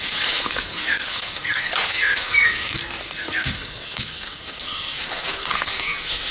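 Sharp knocks of a chimpanzee cracking nuts with a hammer stone on an anvil, the three loudest coming in quick succession about halfway through. Under them run a steady high insect drone and a bird's short repeated chirps.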